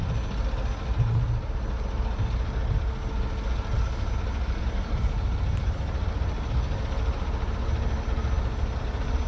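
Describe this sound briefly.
Street traffic rumbling steadily.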